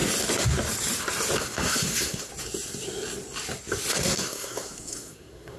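A newspaper rustling faintly as it is held and moved, with one louder crackle of the paper about four seconds in.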